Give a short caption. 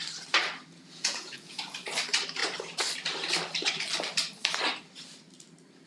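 Paper rustling and shuffling as sheets and booklets are handled on a table, a string of short scratchy rustles coming and going throughout.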